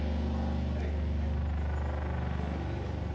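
A loud, steady low drone played over a club PA as part of a pre-show intro recording. It sits between spoken emergency-alert announcements.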